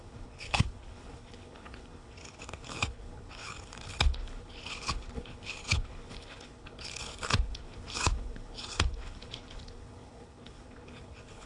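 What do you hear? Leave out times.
Flexcut Whittlin' Jack folding knife slicing chips off a small wooden bee carving.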